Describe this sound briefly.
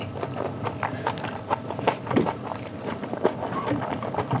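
Close-up chewing of rice and curry, with many small wet mouth clicks and smacks. Fingers squish and mix the rice against a stainless steel plate.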